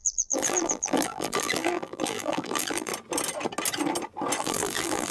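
Ducklings peeping in a quick string of short high chirps. About half a second in, a dense rattling, splashing noise takes over as a toy hand pump is worked and water runs from its spout into a small pond, and the peeping comes back near the end.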